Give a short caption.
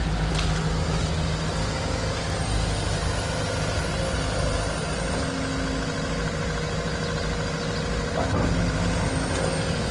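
A 2018 Komatsu PC170LC-11 hydraulic excavator's diesel engine runs steadily under load while the boom and demolition grapple move and the upper structure swings.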